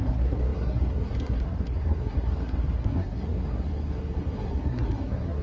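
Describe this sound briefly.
Subaru Impreza 2.5RS with its 2.5-litre flat-four cruising at a steady speed: a constant low engine and road-noise drone.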